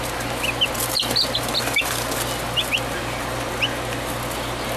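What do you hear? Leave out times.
Baby chicks peeping: many short, high-pitched peeps scattered throughout, often in quick runs of three or four.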